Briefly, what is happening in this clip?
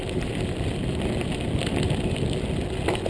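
Montague Paratrooper Pro mountain bike tyres rolling over a gravel trail: a continuous crackling crunch of loose gravel over a low rumble, swelling and easing a little with the ride.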